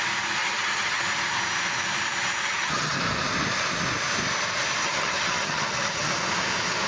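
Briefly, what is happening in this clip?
The twin General Electric TF34 turbofan engines of an A-10 Thunderbolt II running on the ground: a steady jet rush with a high turbine whine.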